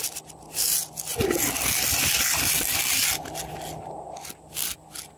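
Hands handling small plastic items: a few sharp clicks, then a crinkling, scraping rustle lasting about two and a half seconds from about half a second in, then a few more clicks.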